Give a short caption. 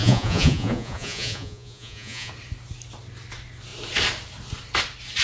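Siberian huskies scrambling about on a leather sofa.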